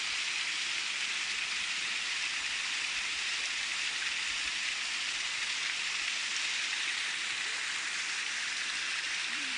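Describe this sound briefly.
Small waterfall: a thin stream of water falling down a rock face and splashing into a shallow pool, a steady, even hiss.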